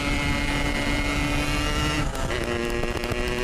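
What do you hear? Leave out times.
Two-stroke Yamaha motorcycle engine under way.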